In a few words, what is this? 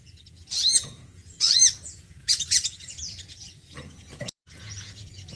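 sunbird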